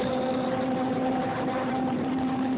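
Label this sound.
electric motor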